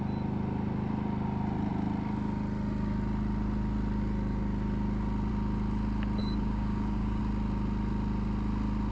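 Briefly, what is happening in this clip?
Portable generator engine running steadily, powering an electric canner.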